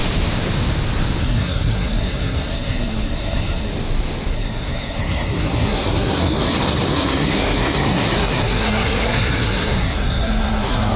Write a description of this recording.
sound of the waves, The sound of thunder